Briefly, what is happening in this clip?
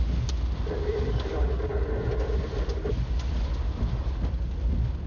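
Steady low rumble of storm wind and driving noise inside a moving vehicle in a severe thunderstorm, with scattered sharp ticks.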